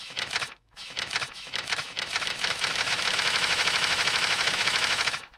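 A rapid rattle of clicks that breaks off briefly near the start and again about a second in, then grows denser and louder into a continuous rattle. It stops abruptly just before the end.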